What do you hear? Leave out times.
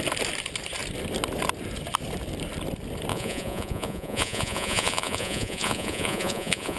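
Mondraker Kaiser downhill mountain bike riding fast down a loose gravel and dirt trail: a steady rumble of tyres over stones, broken by frequent sharp clicks and clatters as the bike rattles over rocks.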